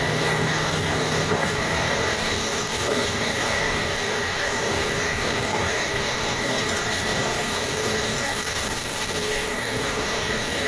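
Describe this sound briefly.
Tata Hitachi hydraulic excavator's diesel engine working under load, its low pitch stepping up and down as the machine swings and digs. A steady high whine runs underneath.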